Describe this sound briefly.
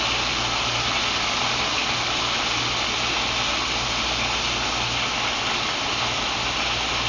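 Breaded sirloin steak frying in hot oil in a cast-iron skillet: a steady sizzle, with a low hum underneath.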